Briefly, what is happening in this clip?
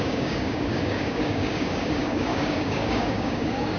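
Covered boxcar wagons of a freight train running through at speed: a steady rumble and clatter of steel wheels on the rails.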